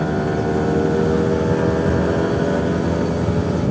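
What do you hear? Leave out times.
Kawasaki Ninja 150 RR two-stroke single-cylinder engine running at road speed, its pitch climbing and dropping again and again as the rider opens the throttle and shifts gears, over a steady rush of wind and road noise.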